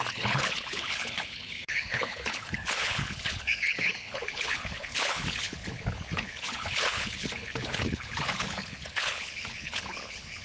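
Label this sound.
bucket bailing water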